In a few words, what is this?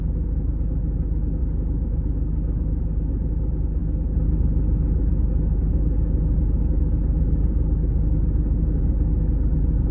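truck engine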